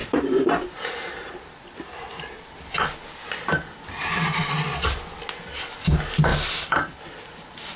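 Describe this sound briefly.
Wood being worked with a hand tool: irregular scraping and rubbing strokes with a few sharp knocks.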